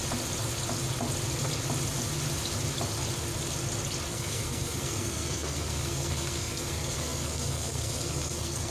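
Chopped tomatoes frying in hot oil in a pan over a high flame: a steady sizzle with a few faint clicks.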